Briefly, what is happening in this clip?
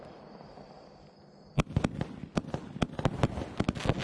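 Hermes 196-shot compound firework cake firing.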